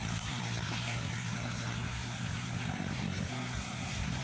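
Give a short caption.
Diesel engines of two farm tractors, a Swaraj 855 FE and a John Deere, running hard under heavy load while pulling against each other on a chain.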